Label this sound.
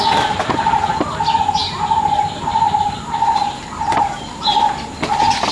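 plastic sack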